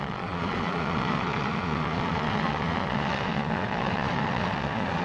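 Jet engines of a Boeing C-135 Stratolifter running: a steady, even rush of noise.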